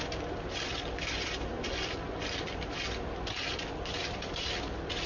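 Aluminium foil pan crinkling and crackling in short, irregular bursts as roasted potatoes are picked off it by hand.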